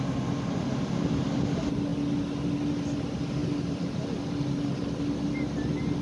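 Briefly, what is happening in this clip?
A vehicle's engine running steadily with tyres on a gravel road, heard from inside the cab; the engine hum rises slowly in pitch.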